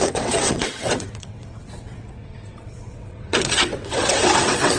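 Clattering handling noise: sharp clicks and rattling with rustle, in two bursts, the second starting about three and a half seconds in and lasting to the end.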